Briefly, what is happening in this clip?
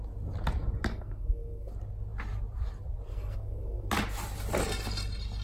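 Telescopic fibreglass antenna pole being extended by hand.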